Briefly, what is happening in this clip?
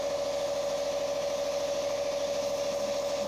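Spray-painting equipment running steadily: a constant machine hum with a hiss of spraying paint over it, the hiss briefly dropping out a few times.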